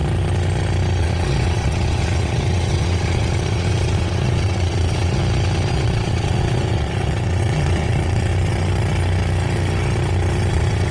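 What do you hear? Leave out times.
Compressed-air rock drill (jack hammer) hammering a drill rod steadily into rock, boring a 2-inch blast hole. The noise is loud and unbroken.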